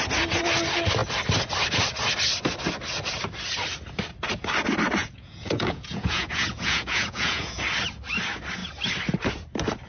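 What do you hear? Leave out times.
Quick back-and-forth rubbing and scrubbing of a damp cloth on a minivan's plastic door-sill trim, a scratchy sound that stops briefly a few times.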